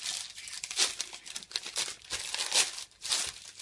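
Wrapper of a puff pastry block being torn open and peeled back by hand: irregular rustling, crackling crinkles, loudest about a second in and again near the three-second mark.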